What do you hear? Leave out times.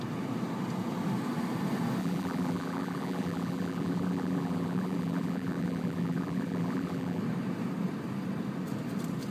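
Steady road and tyre noise with engine hum inside a car cabin at motorway speed.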